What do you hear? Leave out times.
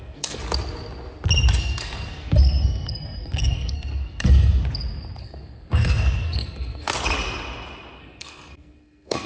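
Badminton singles rally on a wooden gym floor.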